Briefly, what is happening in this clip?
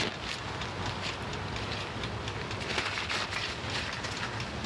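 Thin nitrile gloves crinkling and rustling as they are pulled on by hand, with a few sharp clicks and knocks from handling things on the bench.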